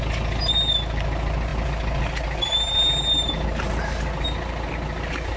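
An engine idling steadily throughout. Two short high-pitched squeals sound over it, a brief one about half a second in and a longer one about two and a half seconds in, with a short scraping burst right at the start.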